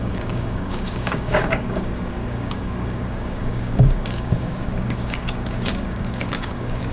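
Oracle cards being handled and gathered up off a table: light clicks and slides of card stock, with one soft thump about three and a half seconds in, over a low steady hum.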